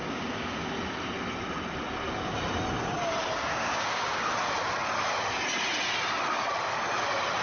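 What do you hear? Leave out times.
A long intermodal freight train of container and trailer wagons rolls past with clattering wheels and a steady high-pitched wheel squeal.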